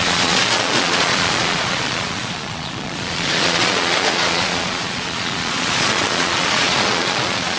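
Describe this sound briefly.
Small sea waves breaking and washing up a sand-and-pebble beach.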